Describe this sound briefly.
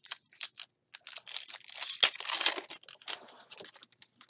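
A foil-wrapped trading card pack being torn open.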